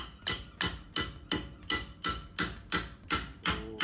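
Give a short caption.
Hammer striking a pin punch to drive a stubborn brake pad retaining pin out of an old Opel Manta front disc brake caliper.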